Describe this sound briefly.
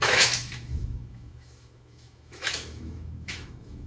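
Scattered soft clicks and rustles of a handheld phone being moved and of footsteps.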